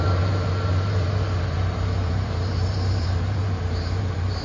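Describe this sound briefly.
JNR KiHa 47 diesel railcar with its original DMF15HSA diesel engine running under load as it pulls away, a steady low drone that slowly fades as the train moves off.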